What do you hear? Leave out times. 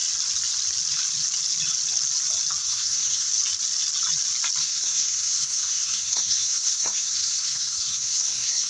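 Whole fresh tamban (sardines) deep-frying in hot oil in a pan: a loud, steady sizzle with many small pops and crackles of spattering oil.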